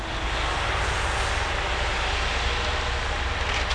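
A ready-mix concrete truck and a Gomaco Commander III slipform curb machine running steadily as the truck's drum discharges concrete into the curb machine: a low engine rumble under an even rushing noise.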